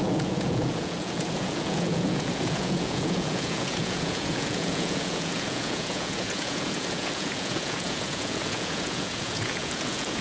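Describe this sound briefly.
Steady rain falling.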